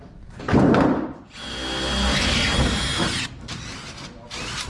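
Cordless drill running steadily for about two seconds with a high whine, cutting off suddenly. Before it, about a second in, there is a loud knock, the loudest sound here.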